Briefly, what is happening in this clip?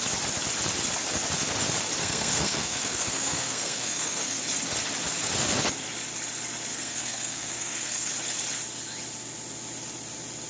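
CNC plasma cutter's torch cutting steel plate: a steady hiss.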